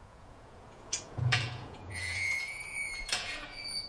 Along river walk, under road bridge, exit through gate.
United Kingdom, European Union, 18 July 2013